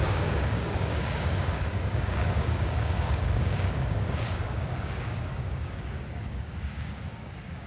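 Steady noise of an F/A-18 Hornet's jet engines and rushing air heard from inside the cockpit, with a heavy low rumble, easing off a little toward the end.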